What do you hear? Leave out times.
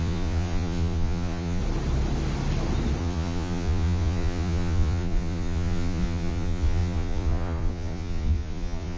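Steady rush of a heavy downpour, with wind buffeting the microphone in a low rumble.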